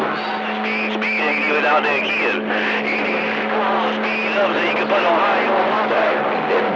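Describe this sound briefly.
Incoming CB radio transmission from the radio's speaker: a garbled voice over static.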